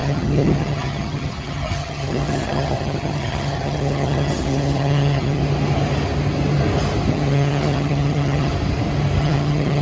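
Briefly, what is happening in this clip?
Loaded coal hopper cars of a freight train rolling past, a steady rumble of steel wheels on the rails.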